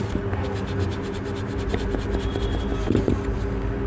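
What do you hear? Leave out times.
Pencil and hand on drawing paper: faint handling and pencil sounds.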